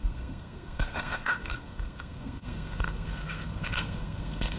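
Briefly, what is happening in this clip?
Scattered clicks and scraping taps of a tool working pressed makeup out of eyeshadow palettes and onto a clear plate.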